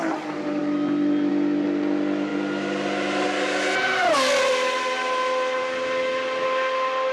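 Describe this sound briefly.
Ferrari Formula 1 car's engine at high revs, accelerating hard.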